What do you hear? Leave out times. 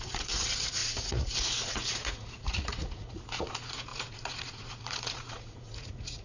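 Cardboard of a Donruss baseball hobby box being torn and pulled open, with a few sharp knocks.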